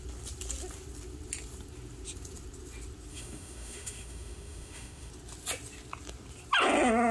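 Six-week-old Shih Tzu puppies moving about in a wire playpen, with faint scattered clicks and patter. Near the end one puppy gives a single loud, wavering whine lasting under a second.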